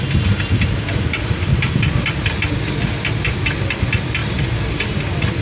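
Light metallic clicks, about three or four a second from about one and a half seconds in, as the mounting bolt of a BMW starter motor is turned in and tightened. A steady low hum runs underneath.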